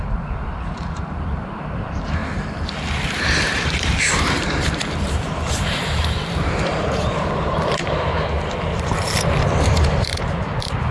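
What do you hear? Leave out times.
Wind rumbling on the microphone, with bursts of light clicks from handling a baitcasting rod and reel.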